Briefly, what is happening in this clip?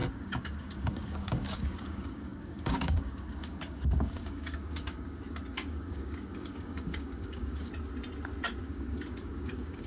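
Scattered light clicks and taps of gloved hands working a cloth against a glass tabletop.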